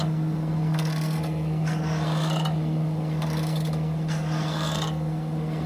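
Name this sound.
swing chain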